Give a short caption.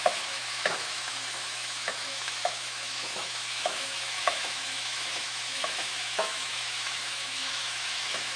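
Ground beef sizzling in a cast iron skillet as a meat chopper breaks it up. A steady sizzle runs under irregular clicks and short ringing clinks of the chopper against the pan.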